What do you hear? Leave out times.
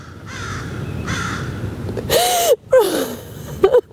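A woman sobbing: shaky, breathy breaths.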